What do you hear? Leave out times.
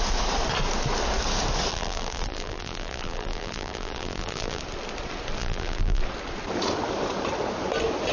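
Steady rushing of a river.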